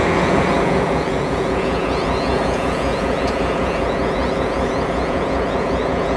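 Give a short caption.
Diesel locomotive 42103's EMD two-stroke V16 engine running steadily as the locomotive and its carriages move slowly along the track.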